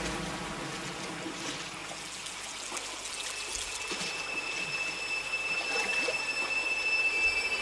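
Stream water rushing and splashing. About two and a half seconds in, a high sustained note enters and holds over it.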